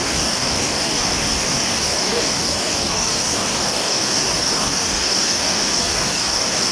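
Wachirathan Waterfall's water falling onto rocks: a steady, even rush with a bright hiss.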